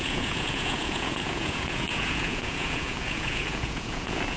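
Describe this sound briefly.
Fireworks going off: many sharp bangs and cracks at irregular intervals over a steady background noise.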